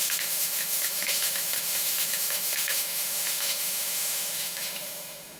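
Long eggplant, minced pork and Thai sweet basil sizzling in oil in a steel wok as a spatula stirs and tosses them, with many quick scraping clicks of the spatula on the pan. The sizzle fades out near the end.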